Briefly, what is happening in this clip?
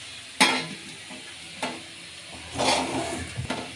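Metal spatula scraping and clinking against a metal kadai as spiced fried potato is scooped out onto a steel plate: several sharp clinks and scrapes over a faint hiss.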